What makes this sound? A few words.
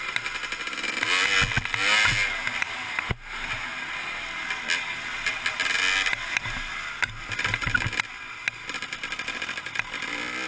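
dirt bike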